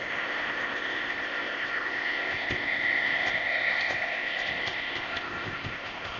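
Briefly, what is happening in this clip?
Model trains running on a model railway layout: a steady rattle of wheels on track with a faint motor whine.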